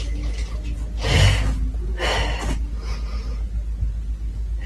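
A woman breathing with effort during a core exercise: three audible breaths about a second apart, the first the strongest and the last faint, over a low steady hum.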